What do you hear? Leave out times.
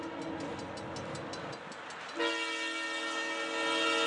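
Diesel freight locomotive's multi-note air horn blowing the level-crossing signal.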